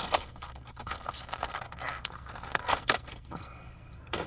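Clear plastic blister packaging of a diecast toy car crackling and clicking as it is handled, with a quick run of sharp clicks.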